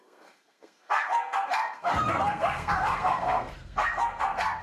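Small dog barking fiercely at a newly arrived visitor, rapid continuous barks starting about half a second in.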